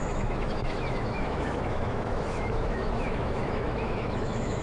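Super Puma helicopter passing over, heard as a low steady drone, with small birds chirping over it.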